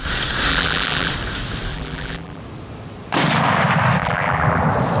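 A single .300 Winchester Magnum rifle shot about three seconds in: a sudden, loud crack followed by a long, slowly fading echo.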